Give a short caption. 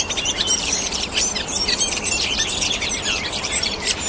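Redwing flock chattering: many short, high chirps overlapping without pause.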